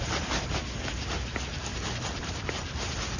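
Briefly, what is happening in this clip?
Centerpin reel being wound in by hand on a hooked fish, the spool giving off a quick, uneven run of light clicks over a low steady rumble.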